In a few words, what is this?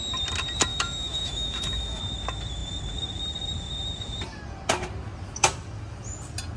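espresso tools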